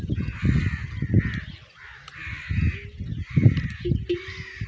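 Dromedary camels calling: a series of low, rough, pulsing calls in repeated bursts with short gaps between them.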